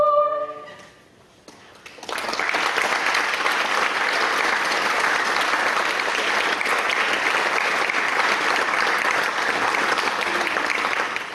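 A soprano's held final note ends about half a second in. After a short pause, an audience applauds steadily for about nine seconds, dying away at the end.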